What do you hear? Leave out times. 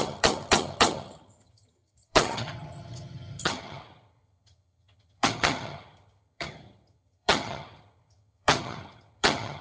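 Handgun fire echoing in an indoor shooting range.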